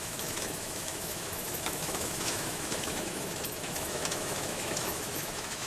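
Dense, rain-like fluttering and crackling of a mass of bats streaming through a cave passage, with many scattered high clicks; it fades away near the end.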